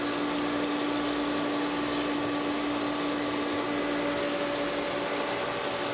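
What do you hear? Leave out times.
Inground pool pump and filter system running steadily: a constant electric motor hum with water rushing through the plumbing, and a few faint steady tones that come and go.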